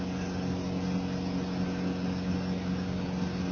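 A steady low hum of several even tones, unchanging throughout, like a small motor or electrical hum.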